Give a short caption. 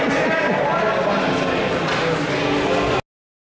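Ice hockey game in an arena: many voices shouting and calling throughout.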